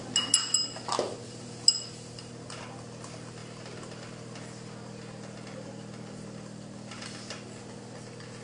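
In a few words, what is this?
glass bowl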